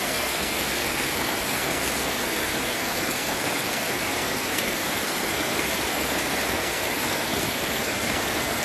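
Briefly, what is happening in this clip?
Heavy rain pouring down in a storm, a dense steady hiss.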